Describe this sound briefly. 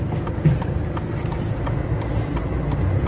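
Car cabin sound while driving: engine and road noise under a steady low hum.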